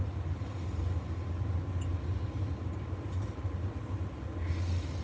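Steady low hum of room tone, with a couple of faint light clicks and a brief rustle near the end as parts are handled.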